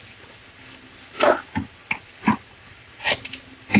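Mostly quiet, with a handful of faint, scattered knocks and clicks, the loudest about one and a half seconds in: a wooden bat being handled and set back onto the pins of a potter's wheel head.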